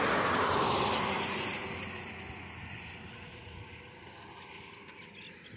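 A car driving past on the road. Its noise swells to a peak about half a second in, then fades away over the next few seconds.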